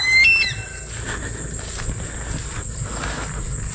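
A bird calls once from high in a coconut palm: a short, high-pitched cry that rises, jumps in pitch and falls away within the first second. A steady outdoor background follows.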